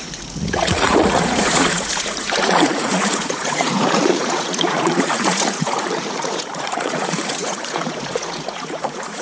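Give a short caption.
Kayak paddling.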